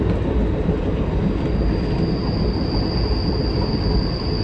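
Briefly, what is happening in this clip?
Passenger train's steel wheels squealing against the rails on a curve, over the steady rumble of the rolling train.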